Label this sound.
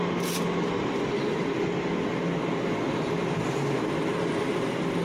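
street traffic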